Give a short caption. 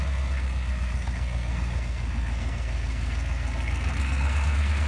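Engine of a Ford wrecker tow truck idling as the truck creeps slowly forward, a steady deep hum.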